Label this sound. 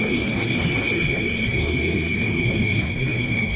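cricket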